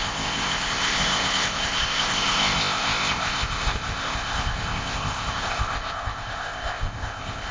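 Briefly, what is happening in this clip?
John Deere 8400R tractor's six-cylinder diesel engine working steadily under load while pulling a strip-till seed drill, with a low rumble and a faint high whine.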